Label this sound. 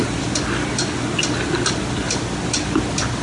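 clock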